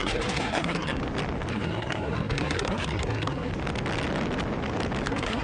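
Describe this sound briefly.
Loud, steady wind rush on the microphone of a Vespa VXL 125 scooter running flat out at about 100 km/h, with the scooter's running noise underneath.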